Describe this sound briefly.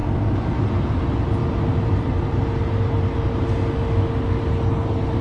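John Deere combine's diesel engine running steadily: a constant low drone with a steady whine held on one pitch above it.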